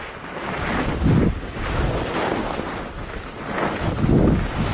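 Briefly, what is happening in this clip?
Skis scraping and carving over chopped-up snow, swelling with each turn, mixed with wind buffeting the microphone.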